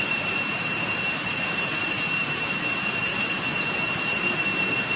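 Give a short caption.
Steady, high-pitched insect drone in woodland, holding level throughout with no breaks.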